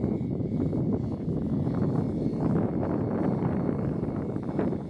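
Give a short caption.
Radio-controlled scale CV-22 Osprey tiltrotor model in flight, its twin rotors buzzing under a steady rushing noise.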